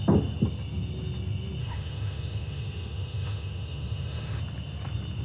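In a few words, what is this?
cricket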